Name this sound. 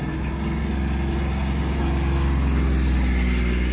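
utility vehicle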